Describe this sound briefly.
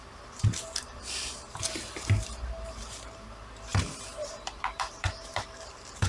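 Irregular small clicks and knocks of a plastic-and-rubber power bank case being handled and pried at along its edges with a thin opening tool.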